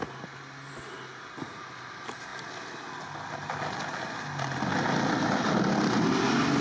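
Mitsubishi Pajero II off-roader's engine pulling through deep snow as it comes close and passes, getting louder from about four and a half seconds in and revving up near the end, with the tyres churning snow.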